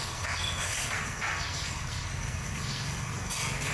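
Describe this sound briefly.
Outdoor ambience: scattered short bird chirps over a steady low rumble, with a faint steady high tone.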